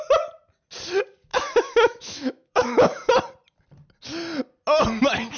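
A man laughing hard in repeated short bursts, with pauses between fits.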